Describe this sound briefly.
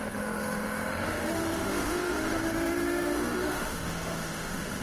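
Enduro dirt bike engine running while ridden.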